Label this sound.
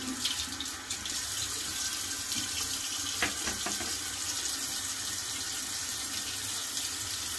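water tap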